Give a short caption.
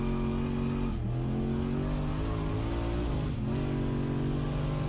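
Turbocharged 5.3-litre iron-block V8 of a Holden VY Clubsport revving and running hard down a drag strip, its pitch rising and falling through several edits.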